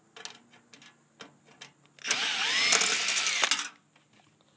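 Power drill running for about a second and a half as it backs out the mounting screw of a microwave's high-voltage capacitor; its motor whine rises and then falls. Light clicks of the bit on the screw come before it.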